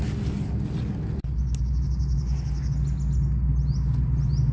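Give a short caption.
Small birds chirping again and again over a steady low drone, in the open.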